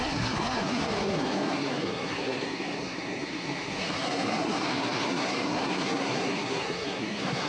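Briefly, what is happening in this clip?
Small sea waves breaking and washing up a fine-pebble shore.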